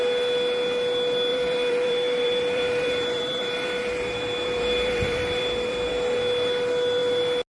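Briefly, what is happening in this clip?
Cordless stick vacuum's brushless motor spinning up and winding back down.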